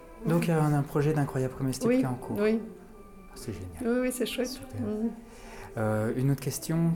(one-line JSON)
{"title": "Centre, Ottignies-Louvain-la-Neuve, Belgique - sustainable development house", "date": "2016-03-24 17:10:00", "description": "In Louvain-La-Neuve, there's a place called sustainable development house. This is a completely free access area where people can find various informations about environmental thematic. Books, workshops, seed, permaculture, there's a wide variety of goals. Completely in the heart of Louvain-La-Neuve, below an amphitheater, this house is a welcoming place. Aline Wauters explains us what is this special place and what can be found there.", "latitude": "50.67", "longitude": "4.61", "altitude": "115", "timezone": "Europe/Brussels"}